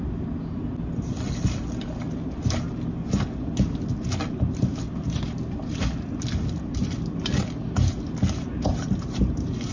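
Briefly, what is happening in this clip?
A spatula stirring shredded cabbage and carrot with mayonnaise in a stainless steel bowl. The mixing makes wet squishing and scraping, with a few sharp knocks of the spatula against the bowl, over a steady low hum.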